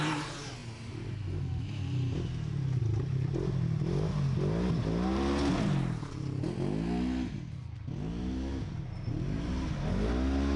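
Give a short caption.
Several side-by-side UTV engines, a Yamaha YXZ1000R and Polaris 1000s, revving hard in turn as they climb past.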